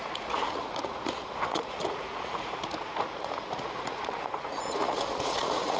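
Fat bike's wide knobby tyres rolling over loose gravel: a steady crunching and crackling with many small sharp clicks of stones, a little louder from about five seconds in.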